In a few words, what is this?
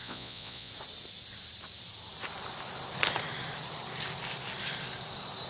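insects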